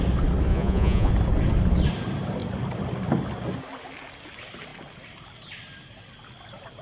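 Low rumble of a boat motor on a small river, dropping away about two seconds in and again near four seconds. Behind it is quieter rainforest ambience with an animal call that rises and falls in pitch, repeated about every three and a half seconds.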